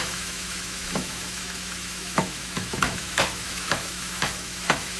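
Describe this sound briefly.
Wet extra-firm tofu sizzling steadily in a pan of hot non-dairy butter while a spoon breaks it up, knocking and scraping against the pan about twenty times at an uneven pace.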